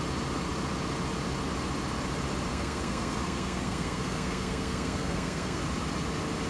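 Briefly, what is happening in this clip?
Loud, steady engine-room din of running marine diesel machinery, with a Wärtsilä in-line diesel engine running up close.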